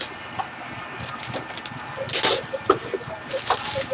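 Plastic shrink-wrap crinkling and rustling as it is pulled off a cardboard trading card box, with small clicks and taps of the box being handled. There is a louder crackle about two and a half seconds in, and steadier rustling near the end as the box is opened.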